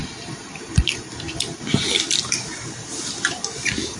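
Mostly quiet, with scattered faint clicks and soft taps; a short knock about a second in is the loudest.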